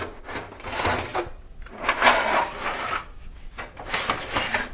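Drives being pulled out of a desktop computer's 5.25-inch drive bays: three rubbing, scraping slides of the drives' metal casings along the bay.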